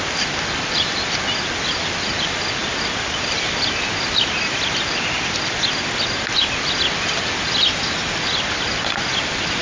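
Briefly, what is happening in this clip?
Rural outdoor ambience: frequent short high-pitched chirps over a steady hiss and a constant thin high tone.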